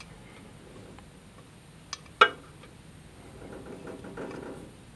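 Small metallic clicks of a screwdriver working the terminal screw on a CO2 laser tube as the wire is screwed down. There is a sharp click about two and a half seconds in, just after a fainter one, then soft handling rustle.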